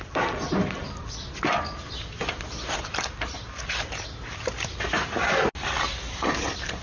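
Hands packing noodle dough into a metal noodle press: a run of irregular knocks, clicks and soft thuds, the loudest about one and a half seconds in.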